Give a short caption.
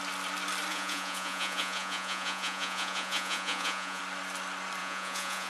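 Homemade sunflower-seed huller running: its small electric motor hums steadily while seeds and husks rattle and tick as they are flung through the drinks-can drum and wooden housing.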